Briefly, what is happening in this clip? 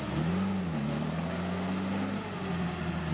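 UAZ-469 off-roader's engine revving up and down over and over under load, as it churns slowly through deep mud.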